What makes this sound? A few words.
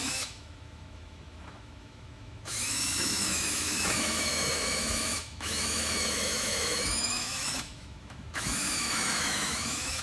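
drill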